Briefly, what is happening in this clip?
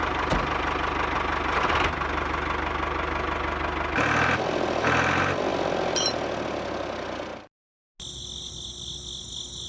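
Small engine of a DIY mini tractor running steadily in several cut-together stretches.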